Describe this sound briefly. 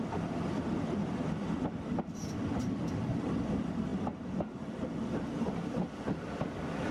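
Heritage railway train running along the track, heard from its rear cab: a steady rumble of wheels on rail with scattered clicks and knocks from the running gear.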